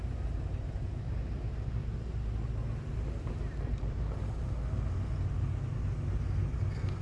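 Car engines and exhausts rumbling low and steady as a line of classic cars drives slowly past one after another.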